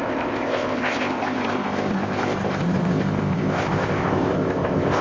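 Twin-engine Sukhoi Flanker-type fighter jet flying aerobatic manoeuvres, its jet engines loud and steady throughout, a dense rushing noise with a faint low hum underneath.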